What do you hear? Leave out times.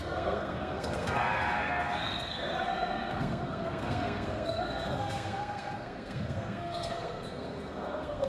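A basketball bouncing on a gym's hardwood court during play, with players and spectators calling out. The sound echoes in the large hall.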